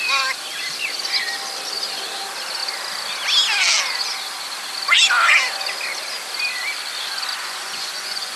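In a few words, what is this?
animal call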